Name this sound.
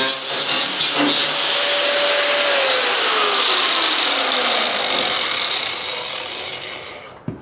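angle grinder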